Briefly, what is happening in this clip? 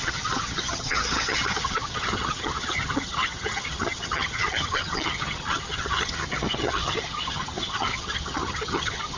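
A large flock of mallards feeding on the ground: a dense, steady chatter of soft quacks and rapid bill clicks as many ducks peck at once.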